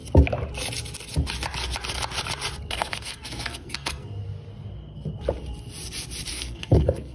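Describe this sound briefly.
Toothbrush scrubbing wet, soapy diecast model parts.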